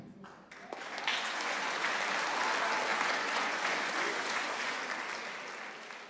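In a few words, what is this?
audience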